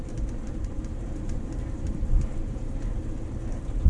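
Steady low rumble with a faint hum, under a light crackle of sizzling from pumpkin and butternut squash halves baked in a hot oven.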